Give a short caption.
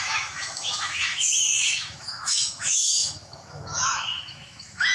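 High, chirping animal calls.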